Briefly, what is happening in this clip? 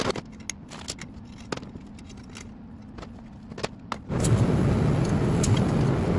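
Steel parts and hardware clinking and scraping on a steel table.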